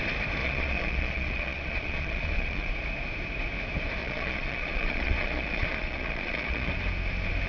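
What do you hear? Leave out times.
4x4 driving across a dry salt pan, heard from the bonnet: a steady engine drone with tyre and wind noise.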